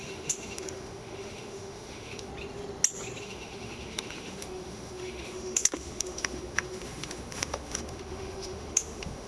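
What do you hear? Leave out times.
Northern cardinal cracking black sunflower seeds in its beak: sharp, irregular clicks and cracks of the hulls splitting, scattered throughout, over a steady low hum.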